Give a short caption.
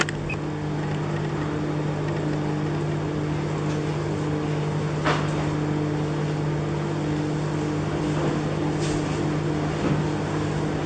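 LG microwave oven running with a steady electrical hum, with a few light ticks now and then.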